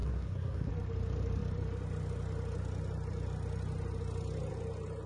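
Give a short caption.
Massey Ferguson 245 tractor's three-cylinder diesel engine running steadily under load while pulling a seed drill across a ploughed field.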